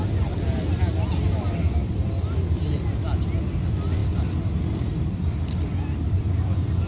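Steady low drone of a boat's engine, with faint chatter of people's voices over it.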